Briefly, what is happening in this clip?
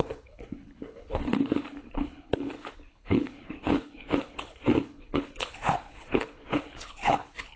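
Ice cubes coated in matcha powder being bitten and chewed close to a clip-on microphone.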